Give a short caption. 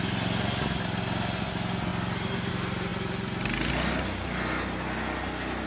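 Small gasoline engine of a bandsaw sawmill running steadily.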